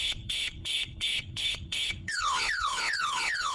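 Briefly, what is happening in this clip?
DNI4050 12 V piezoelectric six-tone siren cycling through its tones: fast falling sweeps.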